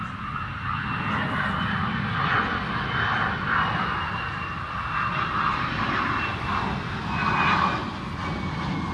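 Aircraft passing overhead: a steady low rumble with a thin high whine that drifts slowly downward in pitch near the end.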